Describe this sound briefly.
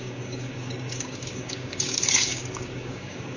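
Washed chana, moong and masoor dal poured into a pot of boiling water.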